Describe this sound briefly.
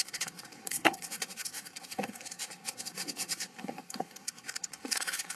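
Steel V-notched trowel scraping thinset mortar onto a backsplash wall in many short, irregular strokes, with sharp clicks as the trowel meets the wall and the mortar.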